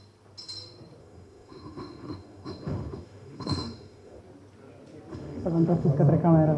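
A few faint, separate clinks of draw-ball capsules knocking against a glass draw bowl as the bowl is lifted and carried, in the first half. A faint voice, away from the microphone, is heard in the last couple of seconds.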